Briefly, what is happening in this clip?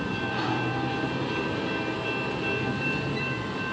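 Freight train tank cars rolling past over the crossing and around a curve: a steady rumble of steel wheels on rail with a few sharp clicks from rail joints, under steady high-pitched ringing tones.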